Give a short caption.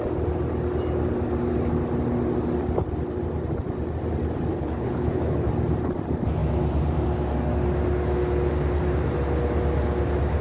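Heavy machinery on an offshore rig deck droning steadily.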